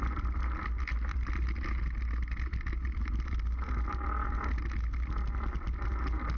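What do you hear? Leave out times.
Mountain bike ride on a dirt forest trail: a steady low rumble of wind buffeting the microphone and tyres on the ground, with frequent small clicks and knocks from the bike over bumps.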